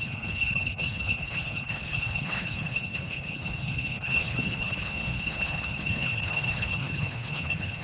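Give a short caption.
Steady, unbroken high-pitched chorus of insects, with a low rumble underneath.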